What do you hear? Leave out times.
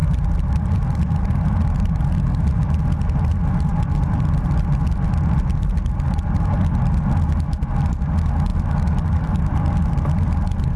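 Wind buffeting the microphone of a bicycle-mounted action camera while riding at race speed: a steady low rumble that never lets up.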